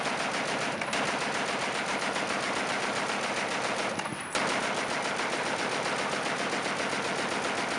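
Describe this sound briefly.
A Colt-Browning M1895 'potato digger' belt-fed machine gun firing .30-06 on full auto in long, nearly unbroken strings of rapid shots.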